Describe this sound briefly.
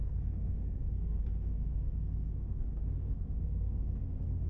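MAN 18.350 Modulo bus heard from inside the cabin: a steady low diesel engine drone and road rumble as the bus drives along.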